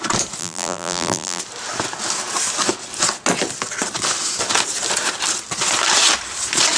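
A cardboard parcel being opened: scissors cutting packing tape, the flaps pulled back and crumpled kraft packing paper rustling, with small metal parts inside clinking in a run of sharp clicks.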